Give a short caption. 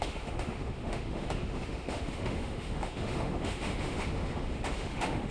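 Pakistan Railways passenger coaches rolling along the track, wheels clattering steadily over the rails with a constant rush of noise, heard at an open carriage window.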